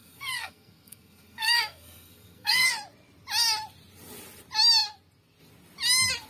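Newborn kitten mewing: seven short, high-pitched cries, about one a second, each rising and then falling in pitch.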